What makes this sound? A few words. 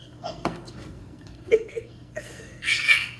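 baby laughter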